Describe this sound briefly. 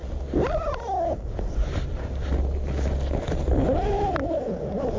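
Tent fabric handled and rustling, with a steady low rumble of wind on the microphone.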